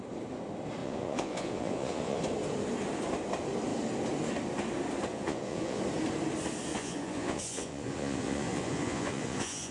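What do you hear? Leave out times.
Kobe Electric Railway train running in and braking: loud rolling noise, a motor whine falling in pitch as it slows, and a few knocks from the wheels.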